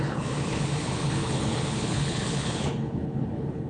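Sub-ohm rebuildable vape atomizer with a 0.11-ohm dual coil of 22-gauge 316L stainless wire, fired during a long draw. The coils and drawn air make a steady hiss for about three seconds that cuts off suddenly.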